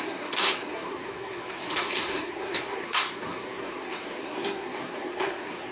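A few sharp clicks and knocks of kitchen utensils and dishes against a tabletop and frying pan as chopped bacon is moved into the pan, the loudest about half a second in and again about three seconds in, over a steady low hum.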